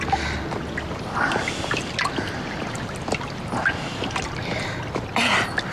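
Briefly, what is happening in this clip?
Water sloshing and splashing in a wooden bucket as it is hauled from a well and carried, with a few light knocks and breathy effort sounds.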